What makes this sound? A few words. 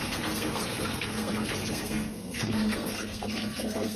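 running water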